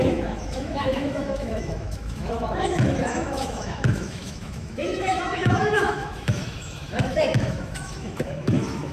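A basketball bouncing on a paved outdoor court, several irregular bounces about a second apart, with players' voices calling out around it.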